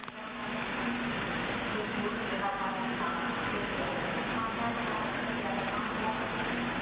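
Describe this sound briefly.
A bus engine idling with a steady low hum, under indistinct chatter from many voices.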